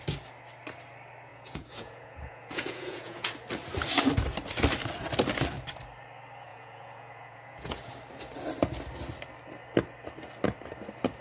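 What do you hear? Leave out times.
Hands unpacking a shipping box.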